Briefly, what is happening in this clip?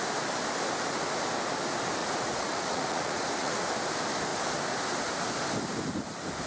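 Whitewater rapids of a fast mountain river rushing over rock: a loud, steady rush of water, with some wind buffeting the microphone.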